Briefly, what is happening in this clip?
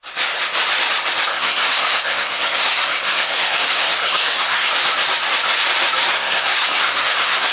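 Homemade shaker made of clear plastic bottles filled with plastic bits, pasta and glass, shaken rhythmically.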